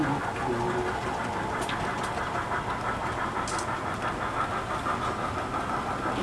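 Model freight train running on a layout's track: a steady rolling rumble with a fast, even clicking from the wheels and cars.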